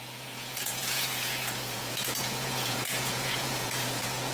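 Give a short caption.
Metal ladle clinking against a saucepan in irregular clusters of sharp clinks, over the bubbling of water at a rolling boil as shrimp are put in to cook.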